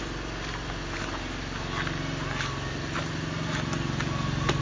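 A motor running steadily, its hum getting a little louder about two seconds in, with scattered sharp clicks and knocks over it.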